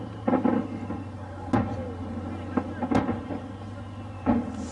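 Aerial fireworks shells bursting: four sharp bangs about a second apart, the loudest about two seconds in.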